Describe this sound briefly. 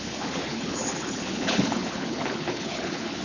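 Industrial horizontal band sawmill running and cutting a log: a loud, steady sawing noise of the blade in the wood, with a few sharp knocks in between.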